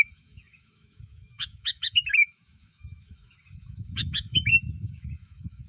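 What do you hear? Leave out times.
Sooty-headed bulbul (kutilang) calling.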